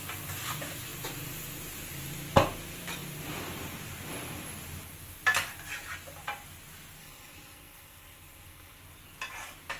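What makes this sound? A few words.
wok stirring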